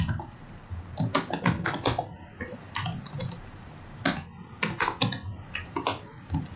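Typing on a computer keyboard: sharp keystrokes in short irregular runs with pauses between them.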